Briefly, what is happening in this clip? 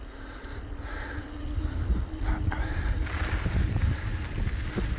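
Wind noise on the camera microphone and the rumble of a downhill mountain bike rolling fast.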